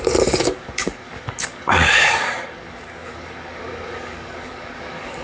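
A man eating chicken ginseng soup with a spoon: small clicks and mouth sounds in the first second, then a loud slurp of hot broth about two seconds in. A steady low fan hum runs underneath.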